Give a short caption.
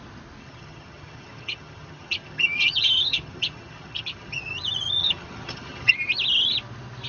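Helmeted guinea fowl chattering: a steady run of short, sharp chirps, broken several times by bursts of louder rising squeaky calls.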